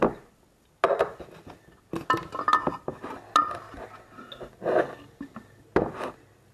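Kitchen clatter: dishes and utensils knocked and clinked on a countertop, a series of separate knocks with a short ringing clink about two and a half to three and a half seconds in.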